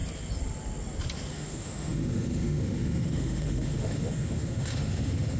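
Steady high-pitched insect chirring over low rumbling noise that gets louder about one and a half seconds in, with two sharp clicks, one about half a second in and one near the end.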